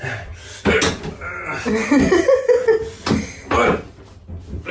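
Alaskan Malamute grumbling and moaning in a string of short, wavering vocal complaints, loudest about two to three seconds in, in protest at being lifted into a bath.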